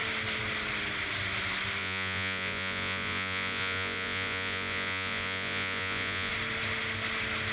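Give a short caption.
Snowmobile engine running at speed, its pitch dropping and climbing back several times as the throttle is eased off and opened up again.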